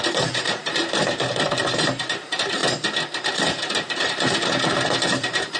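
An ensemble of plastic buckets and drums beaten with sticks, played as junk percussion in a fast, busy rhythm of many overlapping strikes.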